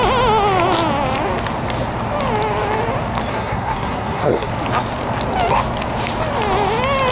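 Newborn Boston Terrier puppies, a week old, whining with wavering, warbling cries: a long falling cry at the start, a shorter one about two and a half seconds in, and a rising one near the end.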